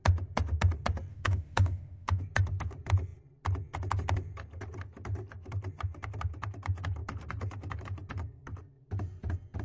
210915 0033 retrokeys ОрельБК-08 ZX
Vintage keyboard "Орель БК-08" (ZXspectrum replica). Recorder - DR100mk3